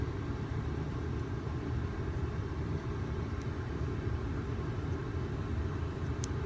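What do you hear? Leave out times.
Air conditioner running with a steady low drone, with a couple of faint clicks from small metal parts being handled.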